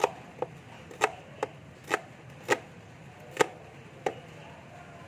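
Large kitchen knife chopping a red onion on a board: eight sharp chops at an uneven pace, stopping a little after four seconds in.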